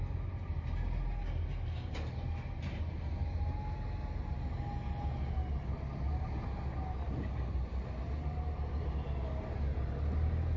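Heavy truck's diesel engine running as the truck drives slowly, with a deep steady rumble and a whine that rises and falls. Two sharp clunks come about one and a half and two and a half seconds in.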